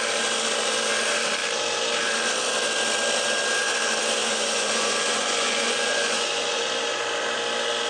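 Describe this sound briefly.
Magna-Matic MAG-8200 water-cooled belt grinder with a 36-grit belt, running under load as a quarter-inch-thick steel mower blade is pressed against it: a steady motor hum with the rasp of steel being ground off, easing briefly now and then. It is hogging out a deep nick to bring back the cutting edge.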